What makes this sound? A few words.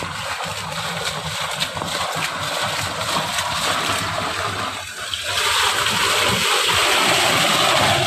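water spout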